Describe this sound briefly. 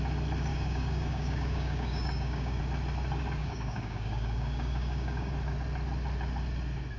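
Caterpillar D4H crawler dozer's four-cylinder diesel engine running steadily under working load as the dozer moves and pushes soil.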